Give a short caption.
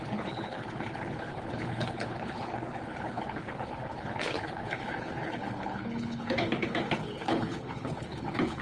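Saucepan of papaya in coconut milk boiling hard on a gas burner, a steady bubbling hiss.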